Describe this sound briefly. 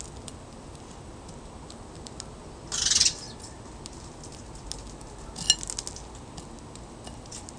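Sparrows pecking at birdseed in a saucer: scattered light clicks and ticks of beaks on seed and dish.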